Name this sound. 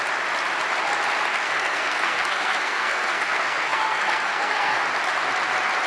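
applause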